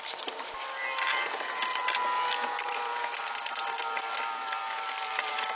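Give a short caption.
Irregular metallic clicks and clinks of a hand tool and wires being worked inside a steel breaker panel.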